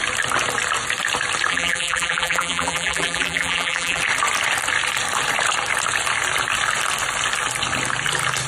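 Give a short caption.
Two whole yellow catfish frying in hot oil, with dense sizzling and crackling that starts suddenly as the fish go into the pan.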